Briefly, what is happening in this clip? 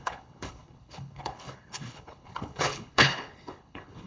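Plastic clicks, knocks and short scrapes of a Dell Latitude E6430 laptop's bottom case being pressed on and shifted on a wooden desk.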